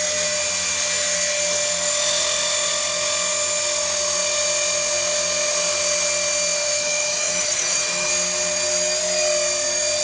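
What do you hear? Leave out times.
EXI 450 CF Pro electric RC helicopter hovering low, its Exceed RC Helium 2210 brushless motor and drive gears giving a steady high whine over the hum of the spinning rotor. The pitch wavers slightly as the pilot holds the hover.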